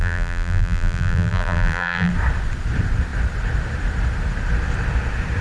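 Steady low rumble of road traffic and wind noise on the microphone, with one brief sharper sound about one and a half seconds in.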